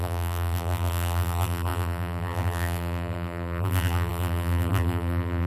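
A steady low motor drone, slowly growing louder, with a higher hum joining about four seconds in, over the light splashing of dogs wading in shallow river water.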